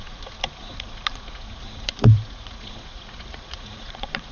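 Roe deer moving right beside the microphone: scattered light ticks and rustles of hooves and twigs, with one sharp knock about two seconds in and a smaller click near the end, over a faint steady high whine.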